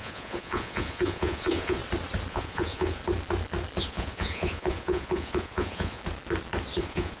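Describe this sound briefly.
A stiff bristle brush dabbing rapidly over a thin round of dough on a metal tray.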